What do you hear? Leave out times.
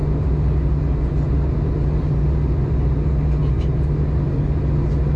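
Steady cabin drone inside an Airbus A320 in flight on its descent: engine and airflow noise with a strong low hum and a few faint ticks.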